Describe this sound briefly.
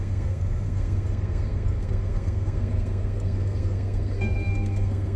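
Combine harvester running, heard from inside its cab as a steady low drone.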